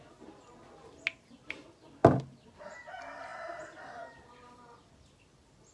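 A few sharp clicks, the loudest a little over two seconds in, as a small plastic cosmetic bottle is handled. They are followed by a drawn-out animal call lasting about a second and a half.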